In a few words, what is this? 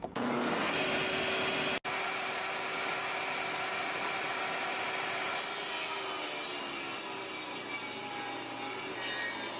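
table saw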